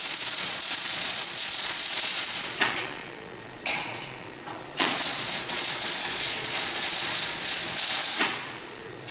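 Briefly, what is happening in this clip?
Electric arc welding steel rebar to a stainless threaded rod.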